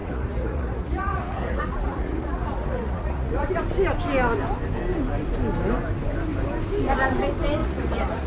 erkrath, markt
project: social ambiences/ listen to the people - in & outdoor nearfield recordings